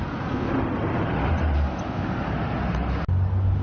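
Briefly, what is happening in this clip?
Street traffic.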